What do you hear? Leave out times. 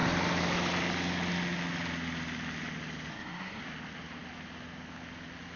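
A motor vehicle's engine running, starting abruptly and loud.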